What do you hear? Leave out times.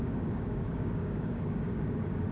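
Steady low cabin drone of an Airbus A220 in flight, heard inside the cabin at a window seat: rushing airflow over the fuselage blended with its Pratt & Whitney PW1500G geared turbofans.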